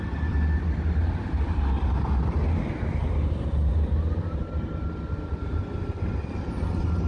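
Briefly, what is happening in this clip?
A city transit bus passing close by with a low engine rumble.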